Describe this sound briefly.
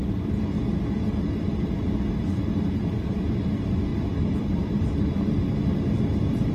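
Jet airliner cabin noise while taxiing: a steady engine rumble with a low hum on top.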